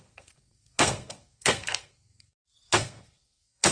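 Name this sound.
knocks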